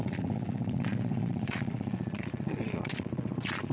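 Motorcycle engine running steadily with a fast, even putter, with a few short hissy sounds over it.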